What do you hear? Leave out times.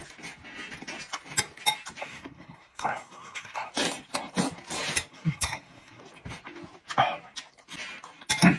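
Close-up eating sounds: a man chewing and slurping mouthfuls of rice and dried chilies, with a metal spoon clinking and scraping against a ceramic bowl in sharp clicks throughout.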